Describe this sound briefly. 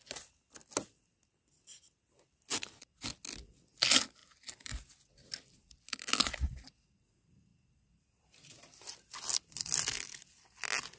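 A machete chopping young bamboo shoots off at the base, in several irregular bursts of crunching and tearing as the blade cuts into the fibrous shoots.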